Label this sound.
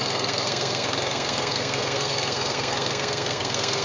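tractor engine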